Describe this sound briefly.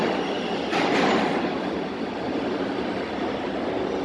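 New York City subway train running through an underground station.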